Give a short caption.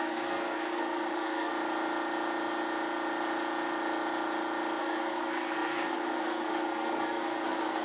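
Steady machine whine and hum, one constant pitch with overtones, running unchanged, with faint rubbing on fibreglass.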